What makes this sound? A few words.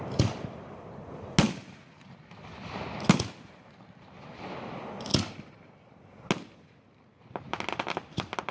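fireworks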